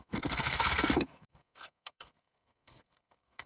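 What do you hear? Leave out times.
Garlic clove being grated on a stainless steel box grater.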